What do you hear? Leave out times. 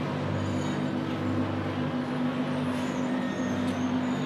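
Steady drone of running factory machinery.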